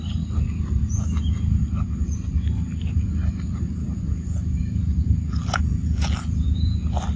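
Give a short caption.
Macaque biting and chewing raw cucumber.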